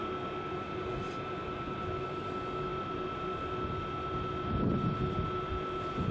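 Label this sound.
wind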